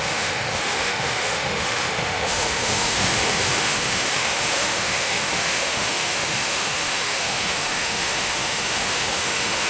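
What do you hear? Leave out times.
Horizontal band sawmill running and cutting lengthwise through a large timber.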